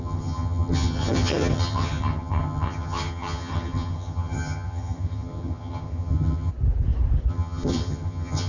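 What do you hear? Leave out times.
Scattered metal clunks and knocks from an engine hoist and the engine hanging on it as it is lowered and worked into a truck's engine bay.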